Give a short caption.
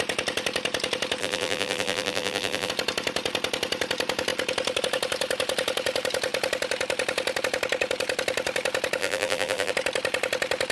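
Single-cylinder stationary diesel engine running steadily with a rapid, even exhaust beat, driving a tubewell pump by a flat belt.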